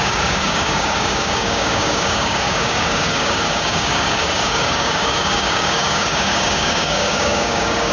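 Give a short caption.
Mesh-type veneer dryer running, its rows of circulation fans and motors making a steady, loud rush of air over a low hum.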